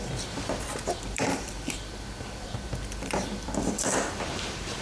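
Multimeter test leads and probes being handled on a wooden bench: a few light clicks and knocks as the probe tips are brought together.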